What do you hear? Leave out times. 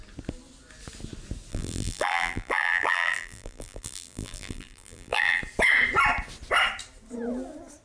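Small Griffon Belge dogs barking in three bursts: three quick barks.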